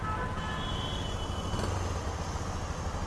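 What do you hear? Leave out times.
Motorcycle engine idling steadily, a continuous low pulsing rumble.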